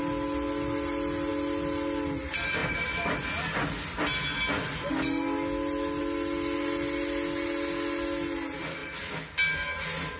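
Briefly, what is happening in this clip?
Alco #18 steam locomotive's whistle sounding several notes at once in four blasts, long, long, short, long: the standard grade-crossing signal. Under it runs the steady hiss and rumble of the moving train.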